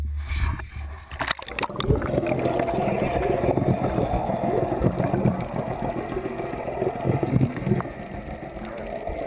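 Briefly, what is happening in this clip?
Muffled underwater noise from a submerged action camera.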